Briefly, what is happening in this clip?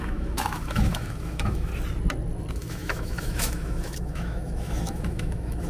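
Scattered sharp clanks and knocks of camping gear being handled, over a steady low hum.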